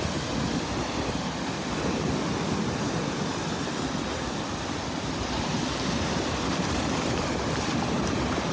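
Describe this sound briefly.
Rough ocean surf breaking and washing up the beach, a continuous rush of waves with wind blowing on the microphone.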